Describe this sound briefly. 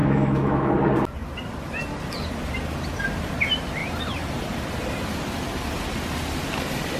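Propeller aircraft engine droning overhead, a steady multi-tone drone whose pitch shifts slowly as it passes.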